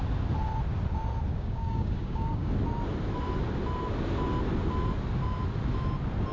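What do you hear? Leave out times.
Airflow rushing over the microphone in flight, with a paragliding variometer beeping its climb tone.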